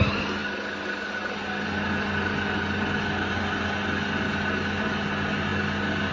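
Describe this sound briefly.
Electric spin scrubber's motor whining steadily as its spinning pad scrubs wet, soapy floor tiles.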